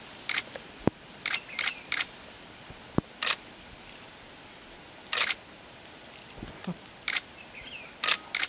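Camera shutters firing in short clicks, about a dozen times at irregular intervals, some in quick pairs. There are also two sharp knocks in the first few seconds.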